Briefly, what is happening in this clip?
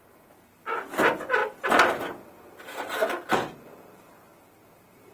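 Steel rear fender of a 1941 Ford pickup being shifted and pulled away from the bed side, scraping and clunking against the body in two bursts.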